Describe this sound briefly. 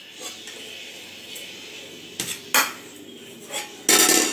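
Stainless steel pot lid clanking against a steel pot as it is pushed and lifted: a series of separate metal clanks.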